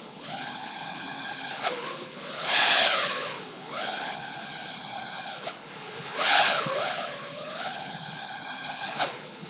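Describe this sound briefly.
5-inch FPV racing quadcopter's brushless motors (Rebel 2205 2400kv) and props whining.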